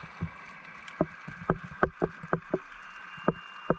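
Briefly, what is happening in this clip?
Underwater ambience picked up through a diving camera's housing.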